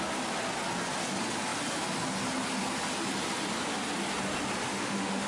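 Steady loud rushing din of a model railroad exhibit hall, with a low wavering hum that grows stronger near the end.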